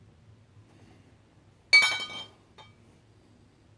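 A glass beer bottle clinks once against other glass bottles about halfway through, with a short ringing, followed by a faint tick.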